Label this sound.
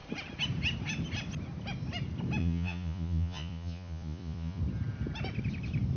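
stilt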